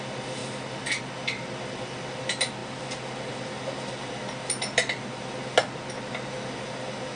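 Light clinks and taps of porcelain tableware being handled, in scattered short strikes with a few close pairs, over a steady low hum.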